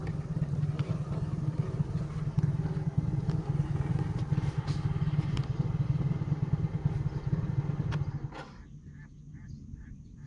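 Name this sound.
motorcycle engine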